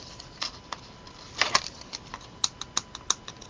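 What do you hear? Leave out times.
Backing liner being peeled off strips of double-sided score tape stuck to cardstock.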